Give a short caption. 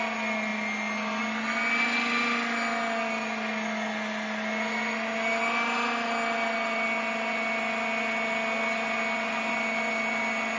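Radio-controlled Hughes 500D scale helicopter, converted to electric power, hovering: a steady whine from its electric motor and rotor.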